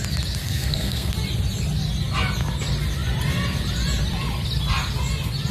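Scattered short animal calls, one every couple of seconds, over a steady low rumble, with a few sharp clicks.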